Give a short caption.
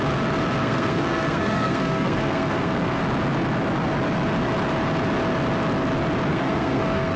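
Helicopter in flight heard from inside the cabin: loud, steady engine and rotor noise with a thin, steady high whine on top.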